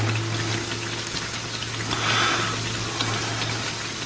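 Doughnuts deep-frying in hot oil: a faint, steady sizzle with fine crackling from the bubbling oil, over a low steady hum.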